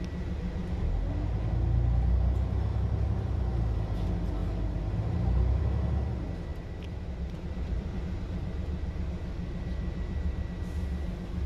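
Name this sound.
bus engine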